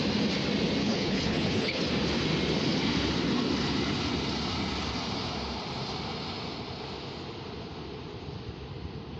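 Freight train of open-top gondola wagons rolling past on the rails, wheels rumbling over the track. Loud at first, it fades steadily from about halfway through as the last wagon passes and the train draws away.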